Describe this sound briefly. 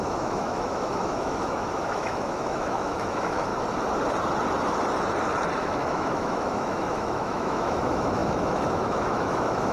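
Surf breaking and washing up a beach: a steady rush of waves, with wind on the microphone.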